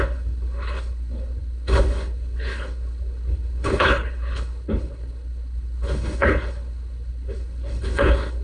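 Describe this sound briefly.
Chef's knife slicing a tomato on a wooden cutting board.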